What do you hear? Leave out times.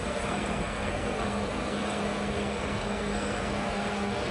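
Motor and water-jet drive of a radio-controlled model jet ferry running at speed across the water: a steady mechanical hum.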